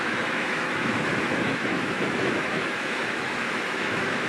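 Steady rushing noise of wind and water heard from the deck of a moving ferry, even throughout with no distinct tones.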